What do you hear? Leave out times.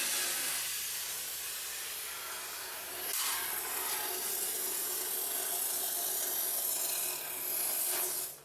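Eastwood aerosol can spraying coating through an extension hose into the inside of a heater channel.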